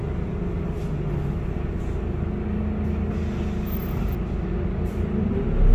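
Scania K230UB bus's five-cylinder diesel engine heard from inside the passenger cabin, running with a steady low rumble, then rising in pitch near the end as the bus accelerates away.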